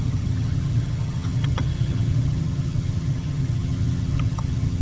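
Steady low hum over an even hiss, with a few faint clicks, the second and third close together.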